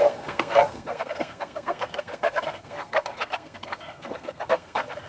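Spatula stirring and scraping soft scrambled eggs around a frying pan: faint, irregular wet squelches and scrapes.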